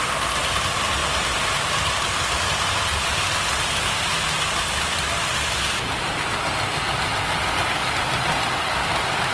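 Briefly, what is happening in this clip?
OO gauge model trains running on layout track: a steady rolling whirr of the motor and metal wheels on the rails.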